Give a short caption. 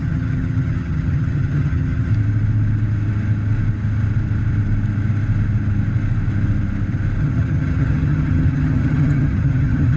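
Motorcycle engine running steadily at cruising speed, with wind and road noise, heard from a camera mounted on the bike's fairing.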